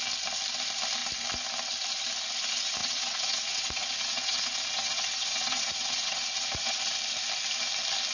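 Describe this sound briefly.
Halved cocktail sausages and pieces of meat sizzling in a frying pan: a steady hiss, with scattered clicks and scrapes of a spatula stirring them against the pan.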